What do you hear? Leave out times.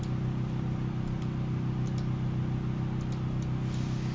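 Computer mouse and keyboard clicks.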